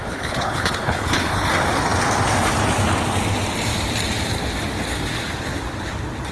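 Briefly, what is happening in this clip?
Wind outdoors.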